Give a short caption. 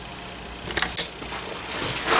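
Handling noise: a few light clicks and a short rustle over quiet room tone.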